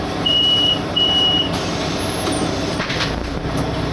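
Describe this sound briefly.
Solaris Urbino 8.9 LE city bus heard from inside while driving.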